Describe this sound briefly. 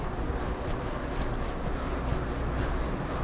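Whiteboard duster wiped back and forth across a whiteboard in repeated rubbing strokes, over a steady low hum.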